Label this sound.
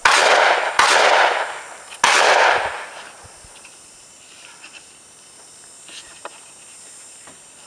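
gunshot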